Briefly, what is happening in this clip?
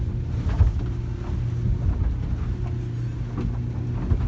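Boat running through a rough sea in strong wind.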